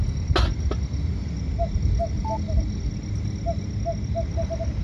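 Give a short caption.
Utensil scraping and rasping fast against a cooking pan where food has stuck and burnt.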